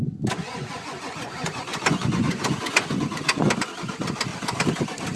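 Ford 7.3-litre Powerstroke V8 diesel cranking and catching on starting fluid under half a second in, then running rough with sharp, irregular knocks. A hard cold start that the owners put down to a failed glow plug relay.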